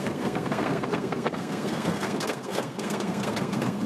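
Colossus roller coaster train running at speed along its track, rattling and clattering with many quick knocks over a steady rumble, with heavy wind buffeting the microphone.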